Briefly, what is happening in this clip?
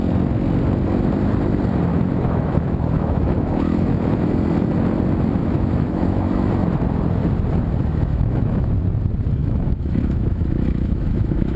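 2016 Kawasaki KX250F four-stroke single-cylinder dirt bike engine, recorded onboard.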